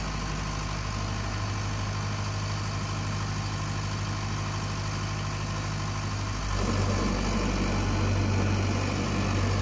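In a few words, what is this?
tractor engine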